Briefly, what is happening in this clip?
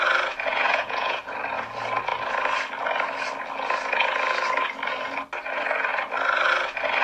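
Cheetah vocalizing.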